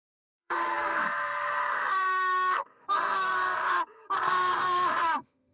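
Human screaming in three long, loud bursts with short breaks between them, the last cut off abruptly.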